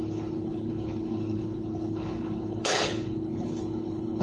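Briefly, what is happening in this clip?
A steady low hum.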